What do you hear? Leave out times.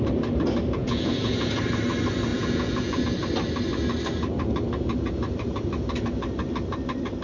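Electric commuter train running, heard from inside the driver's cab: steady motor and wheel-on-rail noise.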